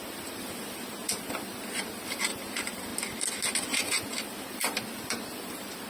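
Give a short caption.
Irregular light metallic clicks and taps of a screwdriver working at the ring gear and carrier of a 2004 Dodge Ram 1500's open rear differential.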